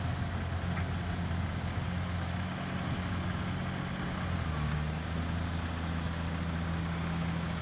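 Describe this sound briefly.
MAN eight-wheel tipper truck's diesel engine running as it drives on a gravel haul road, its low engine note stepping up and down.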